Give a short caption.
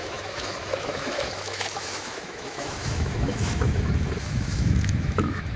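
Water poured steadily into a plastic funnel and running down a PVC cleanout pipe, washing foaming root killer into a root-clogged leach field line.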